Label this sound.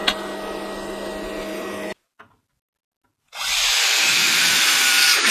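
drill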